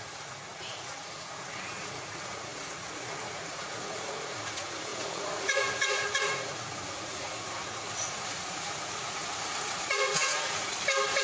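Vehicle horn honking in two bursts of short toots, one about halfway through and another near the end. Underneath is the steady rush of a dump truck and motorbikes driving through floodwater.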